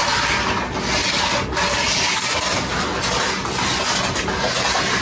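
Floor head of a switched-off canister vacuum cleaner pushed back and forth over the floor: a rolling, scraping rub that swells with each stroke.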